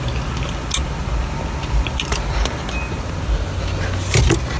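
Biting into a sauced chicken wing and chewing, with one sharp click about a second in and a few smaller mouth clicks after it, over a low steady hum inside a car.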